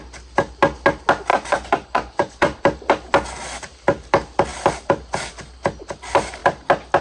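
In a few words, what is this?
knife chopping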